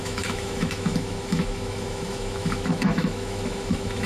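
A sheet of paper being folded and creased by hand: scattered soft rustles and taps over a steady low hum.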